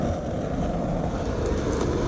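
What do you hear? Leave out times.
Skateboard wheels rolling over asphalt with a steady rumble.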